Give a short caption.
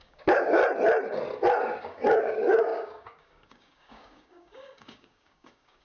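A dog barking in several loud bursts, with a fainter whine in between.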